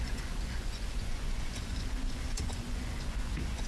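Fishing reel being cranked to retrieve a snagging treble hook: a faint low hum with a few scattered sharp clicks, over a steady low rumble of wind and water noise.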